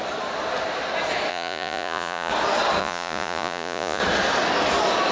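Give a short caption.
Voices shouting in an echoing sports hall during an amateur boxing bout, over repeated dull thuds of gloved punches landing.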